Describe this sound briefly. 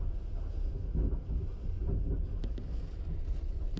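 Loud, steady low rumble of a vehicle on the move, with scattered short knocks.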